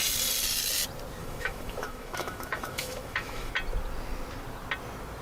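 WD-40 aerosol can spraying a short burst of about a second, lubricating the strut where it slides into the steering knuckle collar. This is followed by a series of light, irregular metallic clicks.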